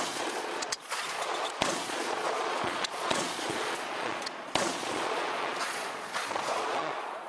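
Slug shells being thumbed into a shotgun's tube magazine, giving irregular sharp clicks and cracks over a loud, steady rushing noise.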